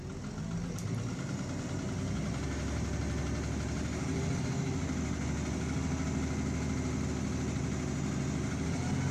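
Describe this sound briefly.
Inside a MAN-chassis Enviro300 single-decker bus.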